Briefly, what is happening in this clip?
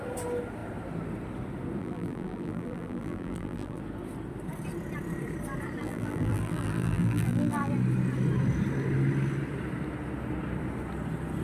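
Roadside traffic noise.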